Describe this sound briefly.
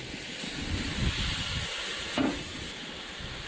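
Steak strips frying on a Blackstone flat-top griddle, a metal spatula scraping and clacking on the steel as the meat is turned.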